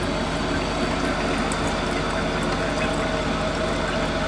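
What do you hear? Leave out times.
Korky universal toilet fill valve running as water refills the tank: a steady hiss of water through the valve.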